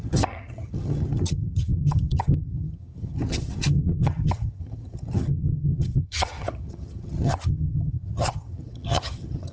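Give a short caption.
Chef's knife slicing and dicing a sweet potato on a wooden cutting board: irregular knocks of the blade hitting the board, coming in runs of quick strokes with dull thuds among them.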